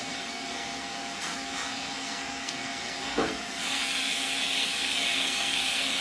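A steady low hum runs throughout. About halfway through there is a single sharp knock, followed by a steady hiss.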